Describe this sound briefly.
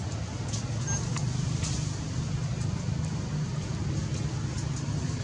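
Steady low rumble under a light hiss, with a few faint short clicks.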